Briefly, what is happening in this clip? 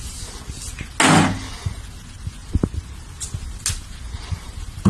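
Plastic toiletry bottles being knocked over by a cat onto a tiled shelf: several separate thunks and clatters, spread out with quiet between them.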